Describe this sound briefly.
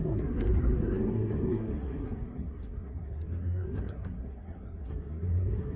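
Low, steady rumble of a car heard from inside the cabin.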